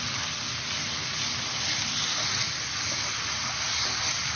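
Ground chili, garlic and shallot spice paste sizzling in hot oil in a non-stick wok while it is stirred with a silicone spatula: a steady hiss of sautéing.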